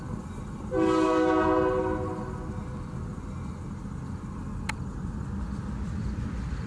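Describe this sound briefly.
Diesel locomotive air horn sounding two blasts for a road crossing.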